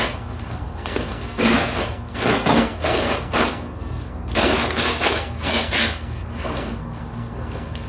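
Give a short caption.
Plastic sheeting and fiberglass cloth rustle and rub as they are handled and smoothed by hand over a plywood panel, with a steady low hum underneath.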